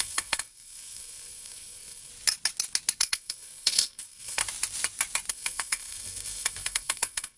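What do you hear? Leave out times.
Minced garlic sizzling in hot oil in a carbon-steel wok, with a spatula scraping and clicking against the wok in bursts as it is stirred.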